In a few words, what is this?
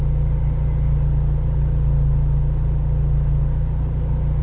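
car engine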